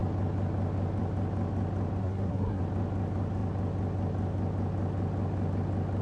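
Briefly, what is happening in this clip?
A steady, unchanging mechanical drone: a strong deep hum with a stack of steady tones above it, like an idling engine.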